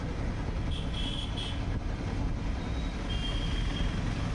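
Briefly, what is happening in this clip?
A 0.5 hp single-piston air compressor, belt-driven by a single-phase Crompton electric motor, running steadily as it pumps up its 40-litre tank.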